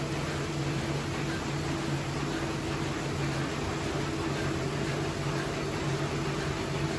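High-speed envelope inserting machine running: a steady mechanical hum with a constant low drone over an even hiss.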